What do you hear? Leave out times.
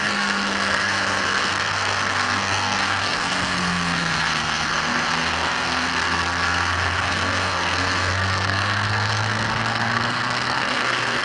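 BMW R1200S air/oil-cooled flat-twin boxer engine pulling hard on track. Its pitch climbs through the revs and drops sharply several times at gear changes and braking, under a steady rush of wind noise on the bike-mounted camera's microphone.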